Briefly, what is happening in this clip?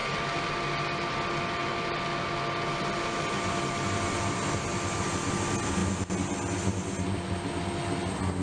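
Steady machine drone from an ultrasonic tank in operation.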